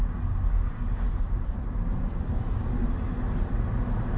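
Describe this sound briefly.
Steady low rumble of a road vehicle driving.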